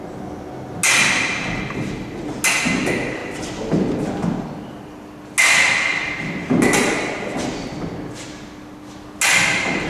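Six sharp, echoing knocks in three pairs, the two in each pair about a second and a half apart, from the footwork and blade actions of a foil fencing lesson on a wooden hall floor. Each knock rings out for about a second.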